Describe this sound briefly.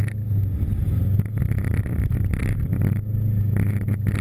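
Subaru Impreza STI's turbocharged flat-four engine and exhaust under load, heard close from the rear of the car.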